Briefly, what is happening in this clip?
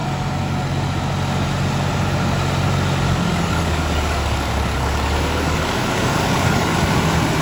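John Deere tractor's diesel engine running under load as it pulls a rotary tiller through wet paddy mud. It grows steadily louder as the tractor comes closer.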